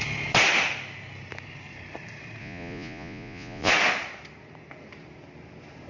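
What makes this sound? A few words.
whip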